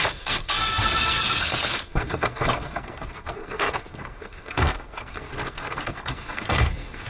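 A Ridgid cordless driver running with a steady motor whine as it backs out a Phillips screw, pausing briefly and stopping about one and a half seconds in. Then scattered clicks and knocks of the plastic dash bezel being handled.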